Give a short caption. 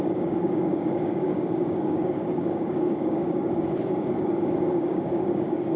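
Steady cabin noise inside a Boeing 737-800 airliner in flight: engine and airflow noise, even and unbroken.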